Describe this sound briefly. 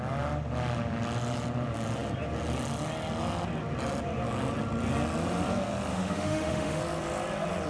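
Engines of small four-cylinder demolition derby cars revving hard, many pitches rising and falling over one another.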